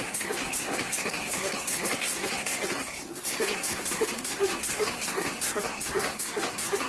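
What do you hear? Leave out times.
Automatic agarbatti (incense-stick) making machine running.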